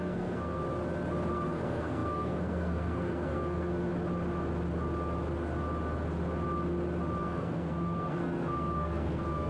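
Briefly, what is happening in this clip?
Heavy vehicle engine running loudly in an underground mine tunnel, with its reversing alarm beeping repeatedly at an even pace throughout.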